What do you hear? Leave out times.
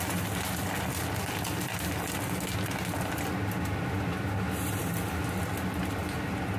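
Hot oil sizzling and crackling in an aluminium kadai as fish-roe fritters deep-fry.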